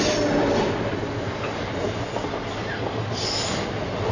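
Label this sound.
freight train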